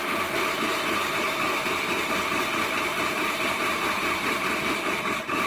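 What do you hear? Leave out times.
Electric mixer grinder running steadily with dry pearl millet in its steel jar, driven by the push button to rub the husks off the grains.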